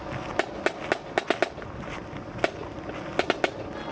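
A marching drum beating a cadence for troops on parade: sharp, separate strikes in quick groups of two or three.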